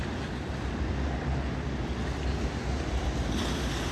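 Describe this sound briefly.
Sea waves surging against a breakwater of concrete blocks, with wind buffeting the microphone in a steady low rumble.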